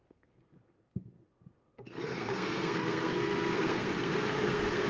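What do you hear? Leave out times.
Cordless drill boring a single 10 mm hole through the back wall of a refrigerator compartment.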